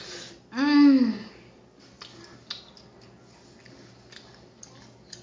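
A person chewing a mouthful of chicken nugget, with small wet clicks and smacks of the mouth. About half a second in comes one short hummed vocal sound that rises and then falls in pitch.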